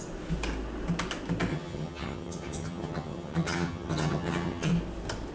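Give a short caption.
Irregular clicks and taps of a computer keyboard and mouse, at a low level.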